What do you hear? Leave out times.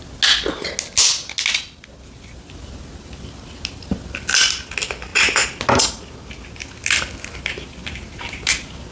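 Boiled snow crab leg shells being cracked and snapped apart by hand: sharp cracks and crunches come in irregular clusters, some single and some in quick runs of several.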